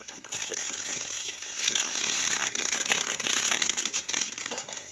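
Plastic toy bicycle pushed by hand across a rough floor: its plastic wheels rolling with a gritty scraping noise and many small clicks and rattles. The noise builds about half a second in and fades near the end.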